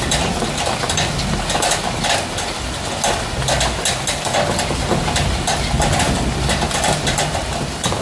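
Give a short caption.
Heavy rain ticking on a fabric sun awning: many irregular taps of raindrops over a steady hiss of rainfall.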